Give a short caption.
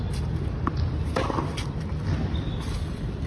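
Tennis ball hit back and forth with rackets in a rally.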